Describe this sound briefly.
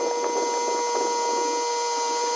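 Yanmar F195 compact tractor's diesel engine and rear rotary tiller running steadily under load with a high whine.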